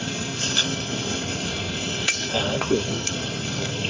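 A heavy butcher's cleaver chopping goat meat on a wooden stump block: a few sharp chops in the second half, the first the loudest.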